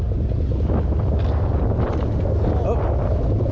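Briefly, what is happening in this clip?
Wind buffeting the microphone on the open deck of a boat at sea, over a steady low rumble, with faint voices in the background.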